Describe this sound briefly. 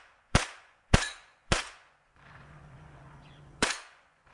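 Taurus TX22 Competition .22 LR semi-automatic pistol firing a full 16-round magazine with no failures.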